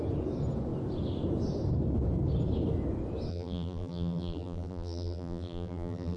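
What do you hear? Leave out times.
Small birds chirping.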